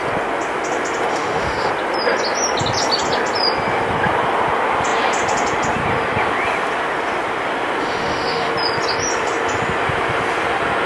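Class 66 diesel-electric locomotive, an EMD two-stroke V12, approaching slowly with a container freight train, a steady low engine sound that grows a little towards the end. Small birds chirp in two short runs over it.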